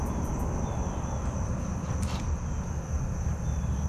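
Steady, high-pitched insect trill, held without a break, over a low rumble, with a single faint tick about two and a half seconds in.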